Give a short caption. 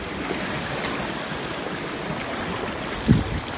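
Water lapping and splashing against the hull of a small boat under way, with wind noise on the microphone and a few low bumps.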